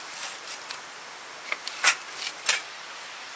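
A run of short clicks and rustles over a steady hiss, the loudest three coming between about one and a half and two and a half seconds in.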